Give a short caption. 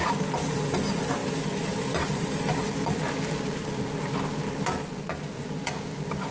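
Chopped onion, garlic and peppers sizzling steadily in hot oil in a frying pan, with a slotted metal spatula stirring and scraping, clicking against the pan again and again.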